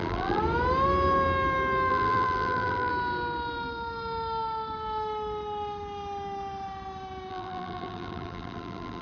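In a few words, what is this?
siren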